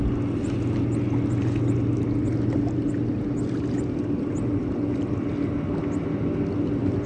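Fishing kayak on open water: water sloshing around the hull over a steady low hum, with faint short high chirps scattered throughout.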